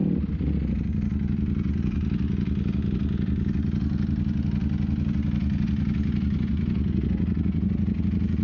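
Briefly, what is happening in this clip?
Motorcycle engine idling loudly close by, with a steady low rumble.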